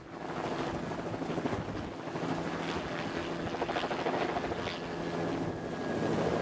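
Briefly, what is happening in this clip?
Helicopter flying overhead.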